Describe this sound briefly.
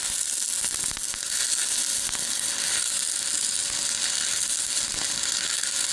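Stick (SMAW) arc welding.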